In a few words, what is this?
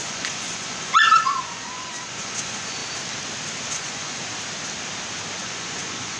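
dog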